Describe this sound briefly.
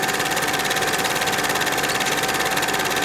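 Super 8 film projector running: a steady mechanical whirr with a constant hum tone, unchanged through the whole stretch.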